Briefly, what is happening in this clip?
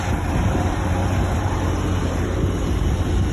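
Steady low drone of heavy log-loading machinery: a ship's crane and a tracked excavator running.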